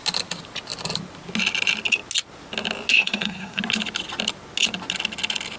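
Irregular light metallic clicks and clinks of diamond dish wheels being fitted onto a bench grinder's arbors and their nuts turned by hand.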